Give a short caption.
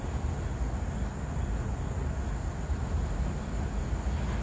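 Insects droning steadily over a low, steady rumble.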